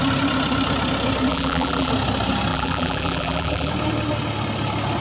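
Massey Ferguson 260 tractor's three-cylinder diesel engine running steadily as the tractor drives off. A deeper engine note comes in about three and a half seconds in.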